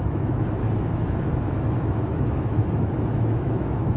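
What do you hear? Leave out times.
Steady low rumble of road and engine noise inside a car's cabin cruising at motorway speed.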